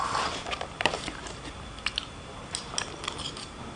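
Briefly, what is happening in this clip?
Close-up eating sounds.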